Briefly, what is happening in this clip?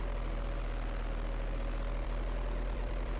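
Steady machine hum: a deep low drone with a faint whine on top that wavers slightly in pitch, holding level with no breaks.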